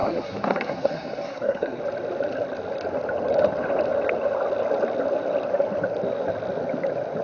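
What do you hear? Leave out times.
Scuba divers' regulator exhalations heard underwater.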